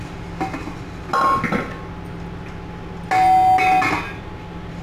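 Stainless steel colander knocking against the steel pot beneath it: two sharp ringing metal clanks about two seconds apart, with a lighter knock before them.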